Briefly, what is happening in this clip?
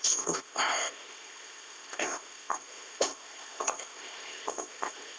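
Sharp clicks and snips of a cutting tool taking the connections off 18650 lithium-ion cells.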